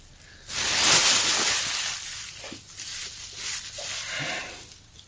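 Clear plastic bag crinkling and rustling as it is handled, loudest from about a second in, then fainter rustles and a few light clicks.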